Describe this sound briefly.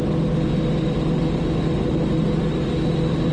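Robinson R44 helicopter in steady flight: the even drone of its six-cylinder piston engine and rotors, holding one unchanging pitch.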